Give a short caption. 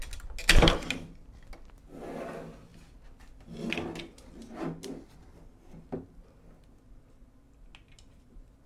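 Irregular plastic clicks, knocks and rubbing from handling sealed lead-acid UPS batteries and their plastic bracket while the cable connectors are unplugged.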